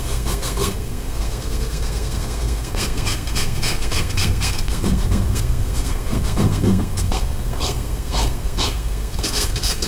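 Charcoal scratching across drawing paper in quick, repeated hatching strokes, about four a second. There is a quieter stretch of smoother shading between about a half and two and a half seconds in.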